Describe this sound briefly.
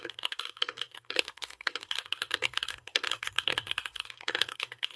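Continuous typing on a RAMA M65-B mechanical keyboard with stock Emogogo linear switches, a brass plate with silicone dampening, and GMK Serika 2 ABS keycaps.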